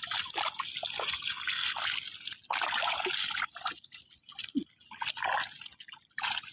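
Wet fine-mesh fishing net being gathered up by hand out of shallow water, with small fish in its bag: water sloshing, trickling and dripping through the mesh in irregular surges.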